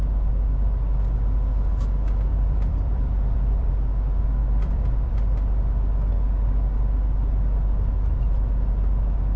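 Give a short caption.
A MAN TGX semi truck under way.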